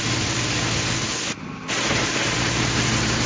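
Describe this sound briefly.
Petrol-engined pressure washer blasting a drive: a steady loud hiss of the high-pressure spray from the lance over the even hum of its Honda GX390 engine.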